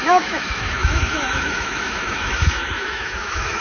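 Garden hose spray nozzle, on its shower setting, running water into a filled plastic water table: a steady splashing hiss with a few low bumps.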